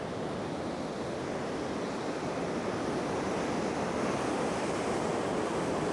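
Deschutes River whitewater rapids rushing steadily at spring high flow, growing slightly louder.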